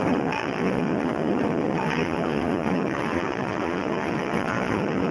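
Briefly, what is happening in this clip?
Bitumen membrane packing line running: roller and slat conveyors carrying bagged membrane rolls, a steady mechanical running noise that does not let up.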